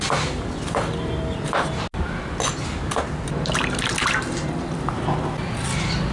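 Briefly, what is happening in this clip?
A large kitchen knife chopping a green bell pepper on a wooden cutting board: sharp single knocks of the blade on the board, irregularly spaced.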